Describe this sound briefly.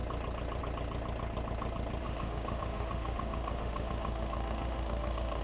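Volkswagen T25 Transporter engine idling steadily after a cold start from four months' standing. The van rolls slowly out of the garage with the engine ticking over evenly.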